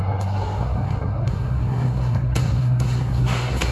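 Steady low hum, with light crackles and taps from about two and a half seconds in as window tint film is handled and pressed flat against the glass.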